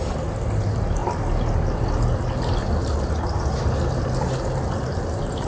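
Steady trickle of running water, with a low hum underneath.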